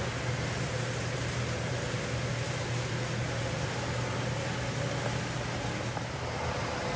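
Steady low mechanical hum under an even rushing hiss, unchanging throughout.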